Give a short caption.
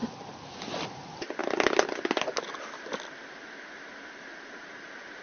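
Close handling noise.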